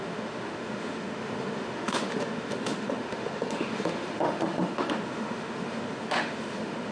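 A string of sharp clicks and knocks from plastic food tubs and lids being handled at a counter beside a dial scale, the loudest about one and a half seconds in, halfway through and near the end, over a steady room hiss.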